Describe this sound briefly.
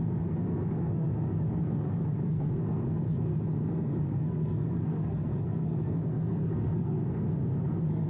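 Cabin noise of a jet airliner in cruise, heard from a window seat: a loud, steady, low drone of engines and airflow.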